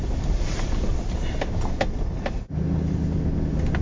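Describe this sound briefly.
Truck heard from inside the cab, driving slowly on a gravel lane: engine running under a steady low rumble of tyres and road noise.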